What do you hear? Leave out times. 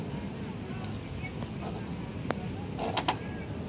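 Outdoor background of distant, indistinct voices over a steady low rumble.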